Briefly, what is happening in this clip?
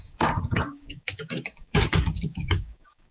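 Typing on a computer keyboard: faint key clicks in several short, irregular runs with brief pauses between them.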